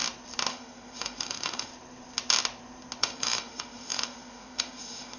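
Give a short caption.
MIG welder arc crackling and popping unevenly as a steel subframe connector is welded to the car's underside.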